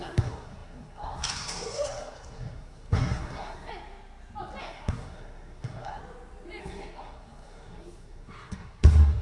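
Indoor five-a-side football game in a sports hall: players' shouts and calls over sharp thuds of a football being kicked and striking hard surfaces. A heavy, low thud near the end is the loudest sound.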